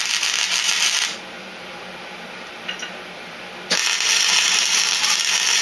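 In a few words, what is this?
arc welder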